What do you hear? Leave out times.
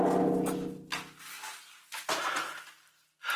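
Empty steel keel box set down onto bathroom scales: a sharp clang.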